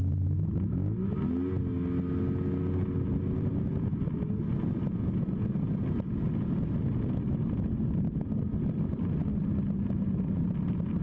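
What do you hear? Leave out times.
Snowmobile engine running at speed, heard up close from the sled itself.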